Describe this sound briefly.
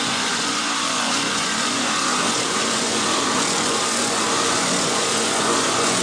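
Pneumatic air file with fresh 40-grit paper sanding body filler, running steadily with a constant hum under the rasp of the paper.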